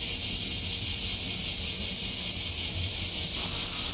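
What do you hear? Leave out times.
Cicadas droning in a continuous, steady high-pitched chorus, with a low rumble underneath.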